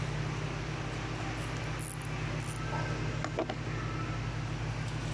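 Steady low machinery hum, with a couple of sharp clicks about three and a half seconds in.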